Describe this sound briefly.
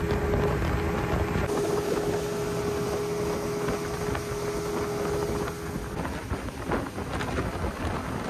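Yamaha Enduro 115 two-stroke outboard running at speed on a speedboat, with wind and water rushing past.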